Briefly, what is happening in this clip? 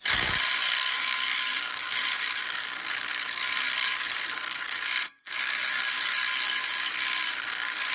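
Milwaukee 2453-20 M12 Fuel brushless impact driver hammering at full power in four long runs.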